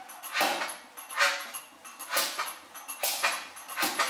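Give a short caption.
Old single-cylinder MWM stationary engine running slowly.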